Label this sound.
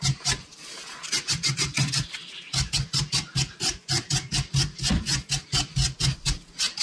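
scrubbing brush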